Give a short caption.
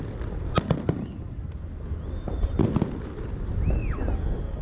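Fireworks display: aerial shells bursting in an irregular series of bangs and crackles, a few of them heavy booms.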